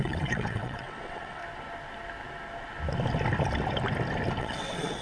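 Underwater bubbling and gurgling from a scuba diver's exhaled breath, in two swells about three seconds apart, with a short high hiss near the end.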